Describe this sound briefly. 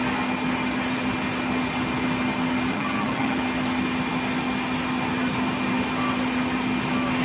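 Heavy diesel engine idling with a steady hum.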